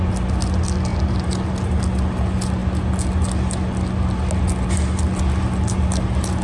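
Rabbit chewing romaine lettuce close up: a quick run of small crisp crunches, several a second, over a steady low hum.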